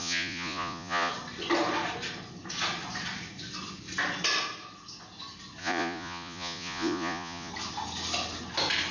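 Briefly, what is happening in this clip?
A toilet and tiled bathroom floor being scrubbed with a stiff brush and water: irregular scraping and splashing with small knocks and clatters.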